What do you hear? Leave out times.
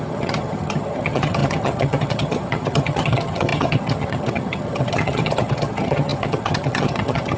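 Typing on a computer keyboard: quiet, irregular keystrokes in short runs with brief pauses between them.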